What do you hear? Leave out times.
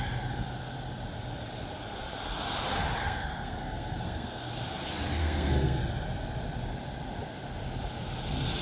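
Road traffic passing close by on a rain-wet road: about seven vehicles go past in turn, each one's tyre swish and engine swelling and fading.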